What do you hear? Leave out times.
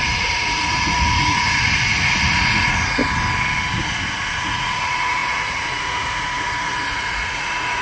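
A steady machine-like drone with several constant high whining tones, over a low rumble that rises and falls like wind on the microphone; a few faint clicks.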